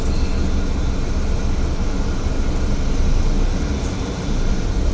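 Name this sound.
car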